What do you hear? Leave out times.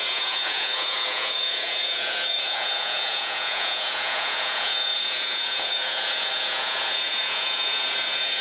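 Shark SmoothStyle hot-air brush running, a steady rush of airflow with a constant high-pitched whine from its fan, as its bristles rub through a section of damp curly hair.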